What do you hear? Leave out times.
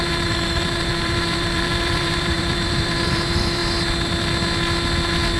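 Onboard sound of a radio-controlled FPV model plane in cruising flight: the motor and propeller give a steady whine at one unchanging pitch, over heavy wind rush on the onboard camera's microphone.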